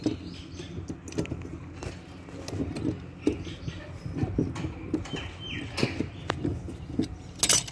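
Irregular scraping and tapping of a small hand tool worked against a water pipe joint, with one louder, longer rasp near the end.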